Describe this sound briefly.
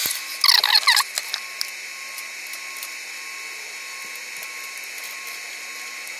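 Solder fume-extractor fan running with a steady hiss and a faint thin whine.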